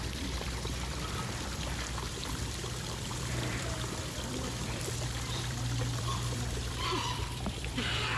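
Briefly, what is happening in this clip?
Running water pouring and trickling steadily into a pond, over a steady low hum.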